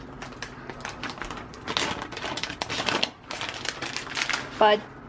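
A metal spoon scraping and tapping against the inside of a saucepan, a rapid irregular run of clicks and scrapes as the white sauce is scraped out.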